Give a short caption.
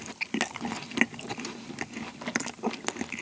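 Close-miked biting and chewing of a matcha latte macaron with a thick cream filling. After a quiet start.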